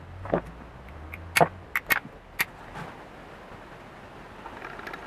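Small sharp metal clicks and taps from handling the carburetor and its fittings on a moped two-stroke engine's intake. There are about five of them in the first three seconds, the loudest bunched together around two seconds in.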